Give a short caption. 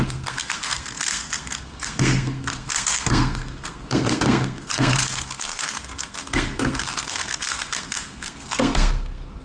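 MoYu WeiLong WR M 2021 3x3 speedcube turned fast with one hand.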